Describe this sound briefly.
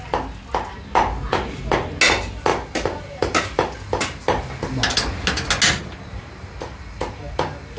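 Metal ladle clinking and scraping against a stainless steel pot while stirring spice paste.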